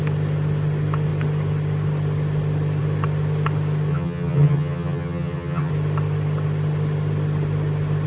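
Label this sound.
hum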